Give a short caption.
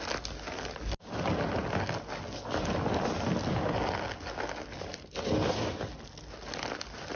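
Lumps of gym chalk crunching and crackling as hands squeeze and crumble them, with the sound coming in irregular louder swells. It breaks off for an instant a few times.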